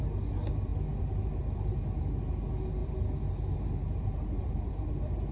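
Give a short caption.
Steady low rumble of a moving bus and the surrounding road traffic, heard from the bus's upper deck.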